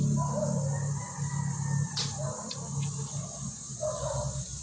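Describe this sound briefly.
Steady high-pitched insect chirring in the background.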